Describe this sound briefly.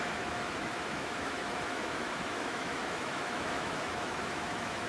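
Conveyor car wash tunnel running: a steady rush of spraying water and machinery, with a thin steady whine through it.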